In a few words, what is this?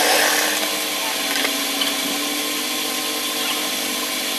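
sewing machine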